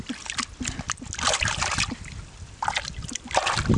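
Splashing and sloshing of shallow muddy water as hands grope for a fish, in irregular bursts, the loudest about three and a half seconds in.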